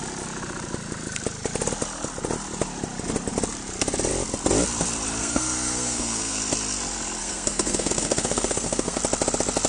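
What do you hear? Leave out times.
Trials motorcycle engine running at low revs with repeated throttle blips, its pitch rising and falling several times.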